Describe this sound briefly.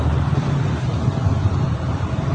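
Steady low rumble of road traffic, with no single passing vehicle standing out.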